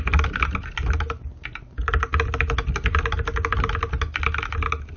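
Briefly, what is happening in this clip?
Lily58 Pro split keyboard with a 3D-printed case, fitted with Blue Velvet tactile switches lubed with 3204 on the housings and 205g0 on dipped springs under DSA keycaps, being typed on fast and continuously. The keystrokes run densely together.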